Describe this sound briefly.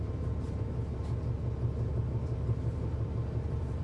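Cummins ISL9 diesel engine of a 2009 NABI 416 transit bus running steadily, heard from on board: a constant low rumble with a steady hum over it and no change in pitch.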